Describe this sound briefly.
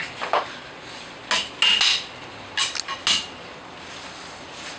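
Sticks used as swords clacking together in a mock sword fight.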